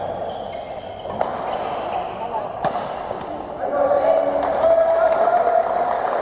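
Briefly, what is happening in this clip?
Sharp badminton racket strikes on the shuttlecock, heard as scattered single hits over continuous chatter from the crowd of spectators.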